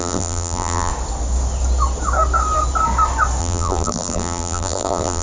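Crunching bites and chewing of a firm green fruit, a few short crunches in the second half. About one and a half seconds in, a bird gives a quick run of short calls.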